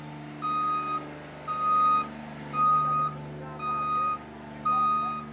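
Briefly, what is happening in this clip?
Scissor lift lowering its platform.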